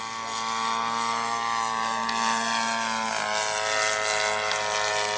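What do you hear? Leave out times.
RC model airplane flying, its motor and propeller making a steady drone that shifts in pitch as it manoeuvres.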